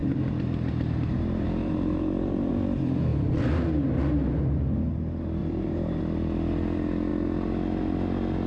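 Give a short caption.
Can-Am DS 450 quad's single-cylinder four-stroke engine running under way, heard close from the machine. The engine note rises and falls with the throttle.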